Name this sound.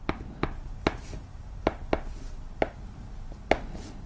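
stylus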